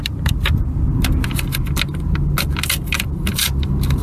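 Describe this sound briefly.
Blue painter's tape crackling and clicking in quick irregular snaps as it is folded and pressed down around a steel wheel rim, over a steady low rumble like a vehicle engine running nearby.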